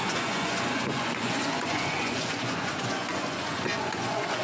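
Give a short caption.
Eggs being cracked one after another against the rim of a plastic tub and emptied into it: irregular sharp taps and cracks over a steady hiss.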